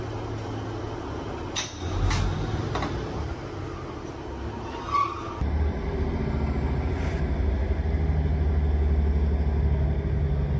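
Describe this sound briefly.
Diesel train engine heard from inside the carriage, running steadily.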